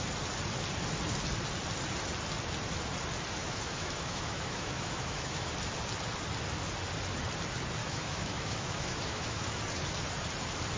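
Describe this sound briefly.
Heavy rain falling steadily.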